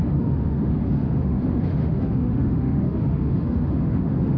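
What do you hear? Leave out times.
Steady low roar of an Airbus A330-200 airliner's cabin in flight: engine and airflow noise, even and unchanging.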